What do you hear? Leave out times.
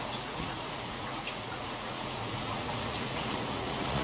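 Steady heavy rain during a thunderstorm, an even hiss with scattered sharp ticks of drops.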